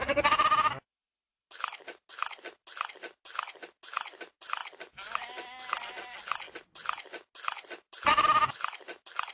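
A goat bleats loudly at the start and again, more briefly, near the end. Between the calls it chews with a steady crunching, about one to two bites a second.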